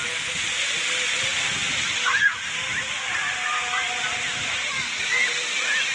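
Water-park fountains and spray towers pouring a steady rush of water into a shallow splash pool, with children's distant shouts mixed in and one louder shout about two seconds in.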